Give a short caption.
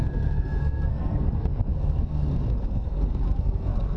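Jeep Wrangler driving along a winding paved road, a steady low rumble of engine, tyre and wind noise as heard from its hood.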